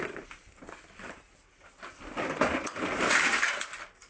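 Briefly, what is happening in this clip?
A large cardboard toy box being handled, tipped and slid, giving several bursts of rustling and scraping.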